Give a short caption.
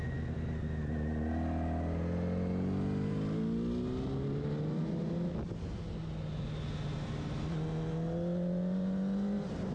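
Honda CBR954RR race bike's inline-four engine heard onboard on a circuit lap, its pitch rising again and again under hard acceleration.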